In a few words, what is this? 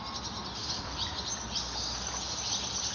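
bird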